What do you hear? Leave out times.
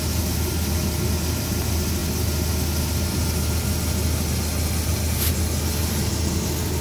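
Combine harvester running steadily, heard from inside the cab: a constant low engine hum that does not change.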